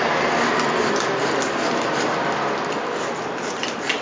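Steady scraping as corrosion and oxidation are cleaned from the inside of a car battery cable clamp, just before it goes back on the post.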